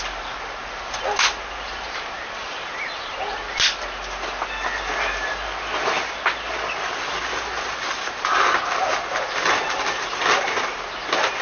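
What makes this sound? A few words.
cracks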